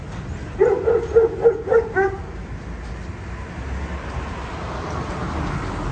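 A dog barking: a quick run of about six short, high yaps over a second and a half, about a second in.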